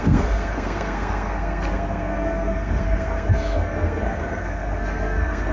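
Steady low mechanical hum of a wall-mounted split air conditioner running, with a short thump just after the start and a light knock about halfway through.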